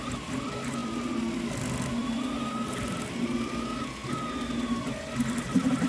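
Delta 3D printer's stepper motors whining in shifting pitches as the print head moves about, over the steady hiss of the hotend cooling fan. The motor tones get a little louder near the end.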